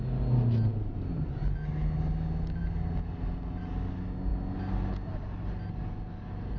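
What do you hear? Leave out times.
A motor vehicle's engine running steadily close by.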